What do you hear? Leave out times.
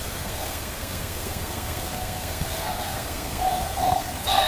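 A homemade lightsaber's toy soundboard hums faintly through its small speaker, swelling in pitch and loudness as the blade is swung.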